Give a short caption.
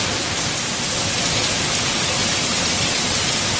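Heavy rain falling steadily on trees and leaves.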